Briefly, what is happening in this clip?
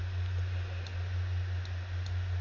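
A few faint, scattered clicks of a computer mouse over a steady low hum.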